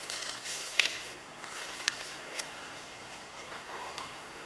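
Sheets of drawing paper being handled and shifted on a drawing board: scattered light clicks and rustles, the sharpest about half a second in.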